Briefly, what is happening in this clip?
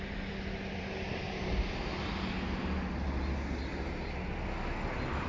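Outdoor town ambience of passing road traffic.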